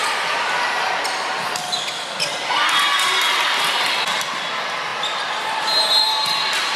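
Live sound of an indoor volleyball game: ball hits and sneaker squeaks on a hardwood court over the chatter of players and spectators. A short cheer goes up a little under two and a half seconds in, as the point ends.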